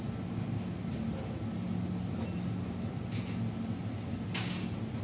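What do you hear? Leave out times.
Steady low mechanical hum with a light rumble, and a few faint clicks.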